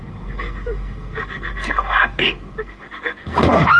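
A person's panting and short whimpering gasps, ending near the end in a loud cry that rises and then falls in pitch.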